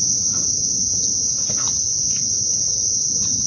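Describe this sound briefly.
Steady, high-pitched drone of a chorus of insects, with a few faint clicks.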